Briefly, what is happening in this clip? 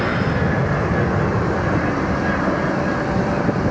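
Jet airliner engines running at low taxi power, most likely the Boeing 737-800's turbofans: a steady rushing rumble.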